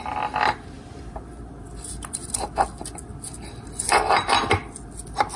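Clutch pack of a Mitsubishi DCT470 dual-clutch transmission, its clutch discs and steel plates, being slid and turned by hand onto the splined shaft. A scraping slide at the start, then scattered metal clinks and rattles, with the loudest cluster about four seconds in.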